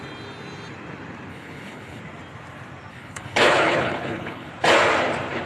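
Two gunshots about a second and a half apart, loud and sudden, each echoing off the surrounding buildings for about a second, over steady street background.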